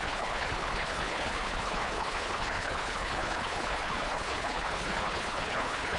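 Spring water rushing steadily down a narrow stone channel in a small cascade, an even splashing hiss.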